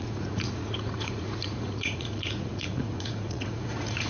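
Someone eating pistachio ice cream from a metal spoon: faint mouth smacks and soft clicks every half second or so, over a steady low hum.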